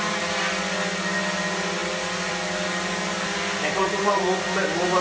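DJI Mavic 2 Pro quadcopter hovering, its four propellers giving a steady, many-toned hum. A man's voice joins about three and a half seconds in.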